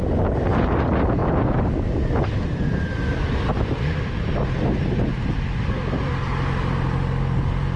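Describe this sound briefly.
Motorcycle riding with wind buffeting a helmet-mounted microphone over the engine.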